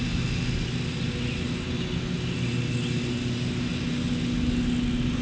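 Steady drone of a small electric RC plane's motor and propeller in flight far off, over low wind rumble on the microphone.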